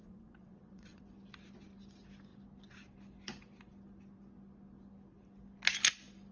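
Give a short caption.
Small metal-on-polymer clicks and scrapes of a Smith & Wesson M&P9 2.0 Compact pistol being field-stripped by hand, its slide worked forward off the frame.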